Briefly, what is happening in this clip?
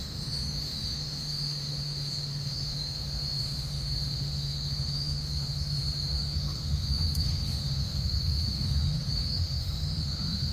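A steady, high-pitched chorus of crickets trilling without a break, over a faint low rumble.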